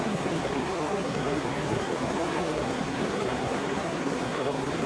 Foley Object Flame Thrower Loop Stereo
Loop sound of a Flame Thrower.
Gear : Zoom H5